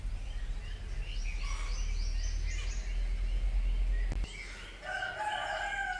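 Birds calling in the open air, with many short repeated chirps. About four and a half seconds in comes a long drawn-out call that sounds like fowl. A low rumble sits under the first part.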